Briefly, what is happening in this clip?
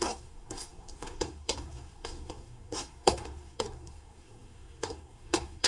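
Perforated metal spatula scraping and knocking against a metal kadai while stirring a thick masala.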